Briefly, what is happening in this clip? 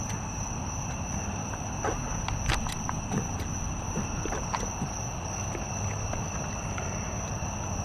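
Steady high-pitched chorus of night insects with a faint low hum under it. A few sharp clicks or knocks break through.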